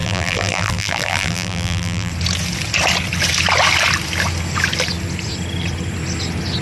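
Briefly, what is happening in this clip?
Shallow muddy water splashing and sloshing as hands and feet work through the mud, in bursts.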